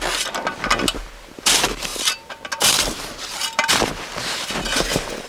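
Crunching and rustling of boots shifting in packed snow and gear being handled at a tent doorway: a string of irregular crunches, with two louder ones about one and a half and two and a half seconds in.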